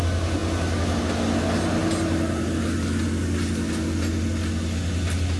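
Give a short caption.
Sri Lanka Railways Class S13 diesel multiple unit passing close by.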